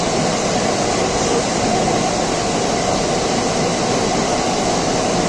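Steady rumble and rush of a metro train running, heard from inside the passenger car.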